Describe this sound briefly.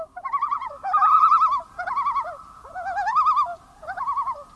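Common loons calling.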